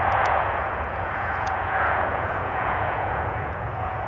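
Jet airliner engines passing: a steady rush of engine noise with a faint whine, easing slightly toward the end.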